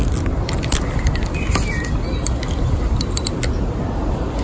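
Handling noise on a handheld phone microphone with a steady low wind rumble, scattered small clicks and one sharp click about a second in.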